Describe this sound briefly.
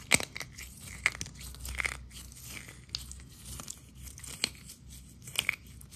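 Dry, brittle flakes crunched and crumbled between the fingers.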